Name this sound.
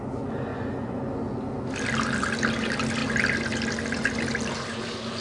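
water tap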